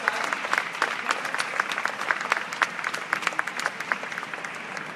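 Applause from a crowd, many hands clapping at once, easing off slightly near the end.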